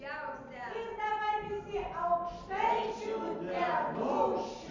Lithuania, Utena, rehearsal at local cultural centre
reheasal for some folklore festival
28 February, ~19:00